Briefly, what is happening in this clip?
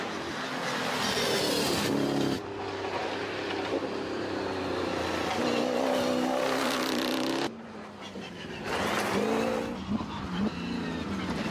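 Cross-country racing car's engine revving hard, its pitch climbing through the gears again and again, with the sound cutting abruptly several times between passes.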